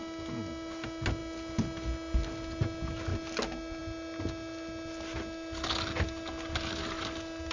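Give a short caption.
Quadcopter drone's electric motors spinning at a steady idle, a constant pitched hum, with scattered knocks and taps.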